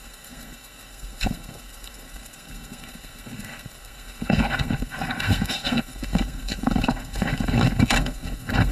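Ice axe and crampon placements into snow-covered ice heard from a helmet camera: a single knock, then from about four and a half seconds in a busy run of dull, irregular knocks and scrapes, with one sharp crack near the end.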